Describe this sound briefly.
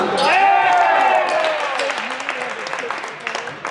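A basketball bouncing repeatedly on a hardwood gym floor during live play, with players and spectators calling out.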